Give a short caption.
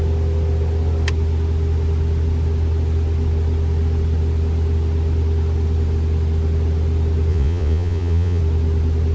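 Toyota RAV4 Prime heat pump's electric compressor starting and humming steadily, with a faint buzz of steady tones above the hum.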